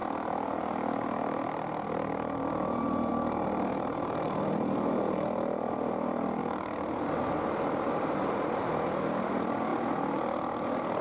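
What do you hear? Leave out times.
McDonnell Douglas MD520N NOTAR helicopter hovering low, its turbine engine and main rotor running loud and steady with no tail rotor. The level swells slightly a few times as it moves.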